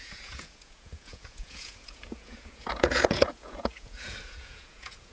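Scattered scrapes and knocks of a climber's hands and boots on rock, with a louder burst of scraping about two and a half seconds in.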